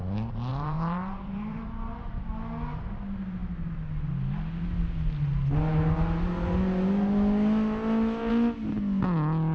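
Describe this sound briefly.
Rally car engines on a gravel stage, revving hard and dropping in pitch at each gear change. A heavy rumble comes first.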